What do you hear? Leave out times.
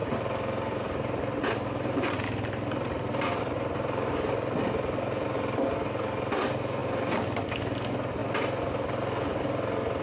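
Kinetic HD Super Split log splitter's engine running steadily, with repeated sharp cracks and knocks as large hardwood rounds split and the pieces drop onto the steel table.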